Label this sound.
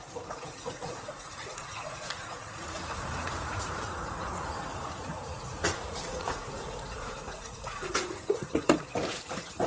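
water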